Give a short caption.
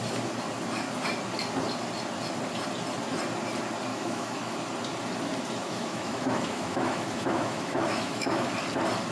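Hose water running steadily over a red gurnard (sea robin) on a plastic cutting board while it is scaled with a metal fish scaler.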